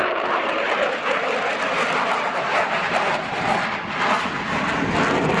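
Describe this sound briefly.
Sukhoi Su-27UB1M fighter's twin AL-31F turbofan engines in a display pass.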